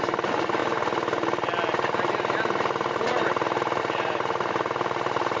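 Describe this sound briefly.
Small engine of a rail section car (speeder) running steadily under way along narrow-gauge track, with a fast, even pulsing beat.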